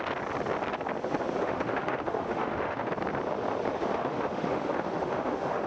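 Storm surf breaking and churning onto a shingle beach, a loud, steady wash of noise, with strong wind blowing across the microphone.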